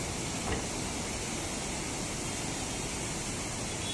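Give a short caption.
Swollen river in flood: a steady rushing noise of fast, churning floodwater.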